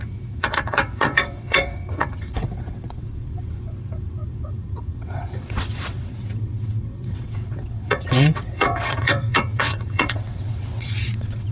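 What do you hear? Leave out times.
Socket ratchet clicking in quick runs as it backs out the 10 mm bolts holding a mower deck's belt-guard bracket, with short pauses between runs.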